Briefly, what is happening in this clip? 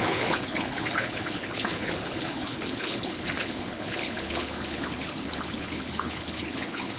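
Steady rain falling, with many sharp drops dripping and splashing onto wet ground.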